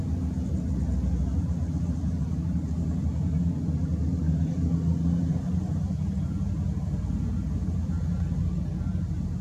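Hitachi ZW310 wheel loader's diesel engine working steadily under load as the loader lifts a bucket of sand and pulls away from the pile, easing off a little about six seconds in.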